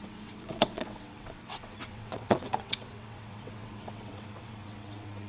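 A few short, sharp clicks and knocks as a cardboard shipping box is handled and its tape slit open, over a steady low hum.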